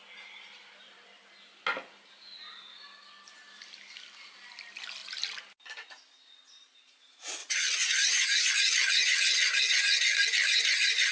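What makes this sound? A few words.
scraping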